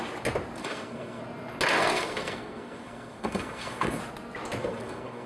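A wall oven's door and a metal baking sheet being handled as a tray of cookies goes in to bake. Light clicks and knocks, then one loud sharp clunk about two seconds in, then a few more knocks.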